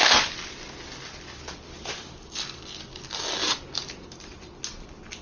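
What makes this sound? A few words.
bubble wrap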